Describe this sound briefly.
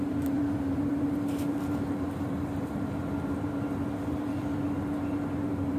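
Steady hum of a running machine, holding one constant low tone over a rumbling noise, unchanging throughout.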